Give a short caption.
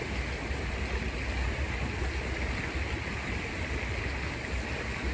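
Shallow creek water running over stones, a steady rush that begins abruptly a moment in, with a strong low rumble underneath.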